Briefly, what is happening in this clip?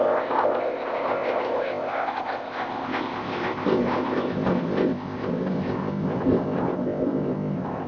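F-16 Fighting Falcon jet passing overhead.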